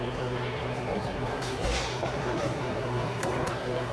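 Steady low hum of room tone, with a soft thump about two seconds in and a couple of faint ticks near the end.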